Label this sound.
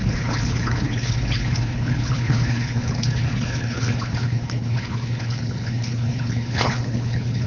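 rooster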